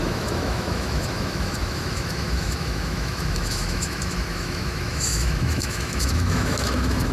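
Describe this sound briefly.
Steady low rumbling background noise.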